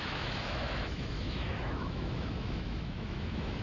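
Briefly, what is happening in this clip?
Loud, steady wind rush over the camera microphone as a skydiver flies a parachute canopy down on the final approach over grass.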